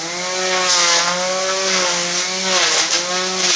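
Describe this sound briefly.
Gas string trimmer's small two-stroke engine running at high revs, its pitch dipping briefly several times as it bogs under load.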